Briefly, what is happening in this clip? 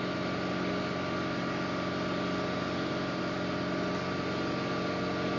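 A motor running with a steady, unchanging hum.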